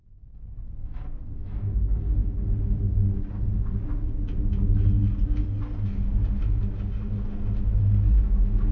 Factory Atmo
Factory Stea,punk Atmosphere
Cinematic, Travel, Buzz, Factory, Buzzing